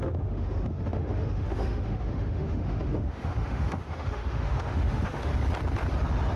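Wind buffeting the microphone inside a moving car, over a steady low rumble from the road and engine.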